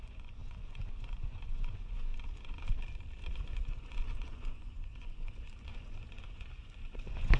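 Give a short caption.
Canyon Spectral mountain bike riding down a rough dirt singletrack, picked up by a camera mounted on the rider or bike: a constant low rumble and hiss of the tyres on dirt and gravel, with frequent sharp knocks and rattles from the bike over bumps and stones.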